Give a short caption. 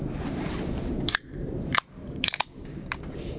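Aluminium beer cans being opened.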